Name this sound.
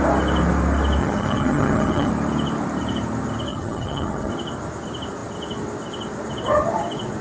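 cricket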